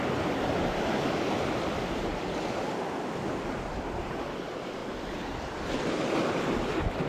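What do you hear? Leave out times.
Surf breaking and washing over rocky reef, swelling and ebbing as each wave comes in, with wind rumbling and buffeting on the microphone.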